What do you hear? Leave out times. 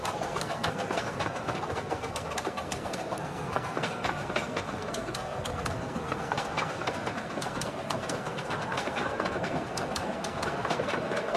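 A 15-inch gauge miniature steam locomotive working along the line.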